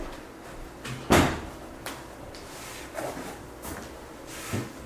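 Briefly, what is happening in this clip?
Scattered knocks, bumps and rustles of things being handled and moved.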